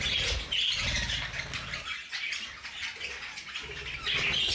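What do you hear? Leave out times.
A flock of budgerigars chattering and warbling continually in an aviary, with bursts of wing flapping as birds flutter between perches.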